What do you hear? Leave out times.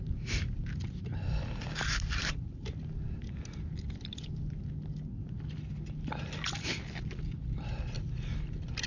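A spinning reel being cranked and gear and clothing rustling while a fish is reeled up, heard as irregular scrapes and rustles over a steady low rumble.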